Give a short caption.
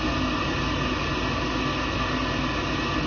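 High-efficiency gas furnace's draft inducer (venter) motor running steadily, a hum with a few constant tones over a hiss. The furnace is in its retry sequence after losing its flame signal.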